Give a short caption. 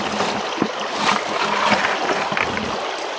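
Creek water rushing steadily through a stream sluice box and spilling off it, with a few sharp clicks scattered through the flow.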